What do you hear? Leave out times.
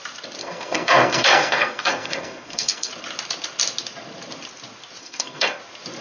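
Plastic wire-harness plugs and wires on a washing machine's control board being handled and pushed into place: scattered small clicks and rustles.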